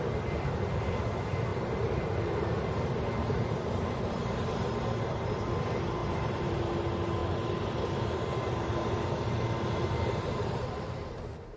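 Steady roar of city traffic and street noise, a dense even rumble with a few faint humming tones, fading out near the end.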